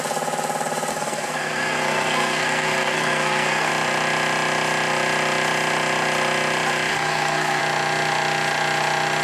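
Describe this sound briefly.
Cheddar Puffin Mk1 model steam plant running under live steam: the small twin-cylinder engine turning over at a steady, fast rhythm.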